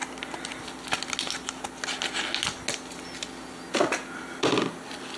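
Clear plastic packaging crinkling and crackling as it is opened by hand, in a series of sharp crackles, the loudest about four and a half seconds in.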